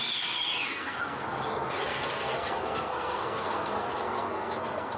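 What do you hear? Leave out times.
Electric ducted fan of a Freewing F/A-18 90 mm EDF jet running with a high, wavering whine.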